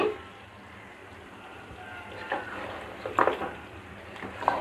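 Wooden spatula stirring and scraping thick beef curry in a pot, a few soft scrapes in the second half, over a faint sizzle.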